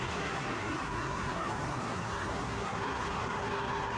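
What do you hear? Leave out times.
Steady road noise as a long column of bicycles rolls past on asphalt, with a hum of motor traffic beneath it.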